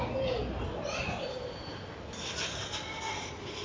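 Busy street background with faint chatter of passers-by, quieter than the nearby talk, and a brief patch of higher crackly noise about two and a half seconds in.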